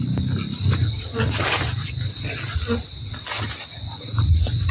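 Steady, high-pitched chorus of night insects, with rustling of tall grass and low bumps as someone pushes through the vegetation on foot.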